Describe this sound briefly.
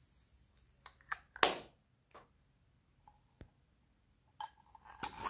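Small plastic slime containers being handled and opened: an irregular series of sharp clicks, snaps and crackles of plastic lids.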